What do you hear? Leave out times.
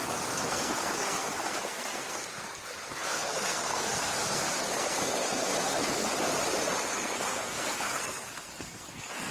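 Bow wave of a 42-foot sailboat under way, water rushing and splashing along the hull, with wind on the phone's microphone.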